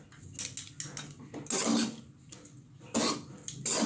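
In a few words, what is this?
spatula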